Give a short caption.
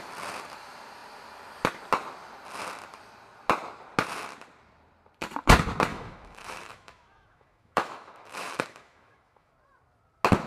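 Fireworks display: aerial shells bursting in a series of sharp bangs, some in quick pairs, each trailing off in a brief rush of noise.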